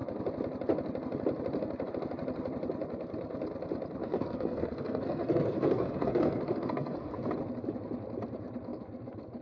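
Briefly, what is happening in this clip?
4-inch scale McLaren steam traction engine running under way, with a fast, even mechanical beat.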